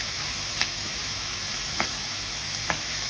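Diced vegetables and chickpeas sizzling in a hot frying pan as a wooden spoon stirs them: a steady hiss with three light clicks of the spoon against the pan.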